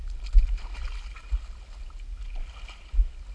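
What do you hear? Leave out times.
Low, uneven rumble and bumps of a body-worn camera's microphone as its wearer moves about.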